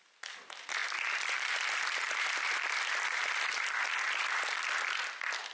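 Audience clapping: the applause starts about half a second in, swells quickly, holds steady, then dies away at about five and a half seconds.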